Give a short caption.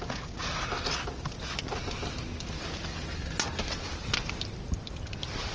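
Rustling and small handling sounds of camp cooking as soy sauce is added and a spoon is worked in a pot of soup.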